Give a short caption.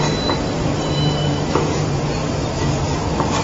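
Knife cutting cherry tomatoes on a wooden chopping board.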